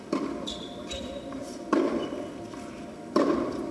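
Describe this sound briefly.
Tennis ball struck by rackets and bouncing on a hard court during a baseline warm-up rally.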